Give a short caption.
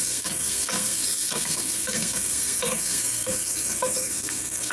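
Sliced mushrooms sizzling in a ceramic-coated frying pan while a wooden spatula stirs them with a run of sharp taps against the pan.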